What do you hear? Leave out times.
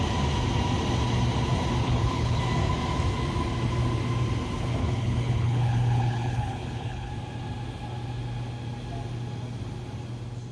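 Guangzhou Metro trains running on elevated track, with wheel rumble and the whine of the traction motors.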